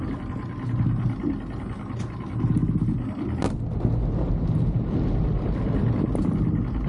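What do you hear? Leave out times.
Boat's outboard motor running steadily at low speed.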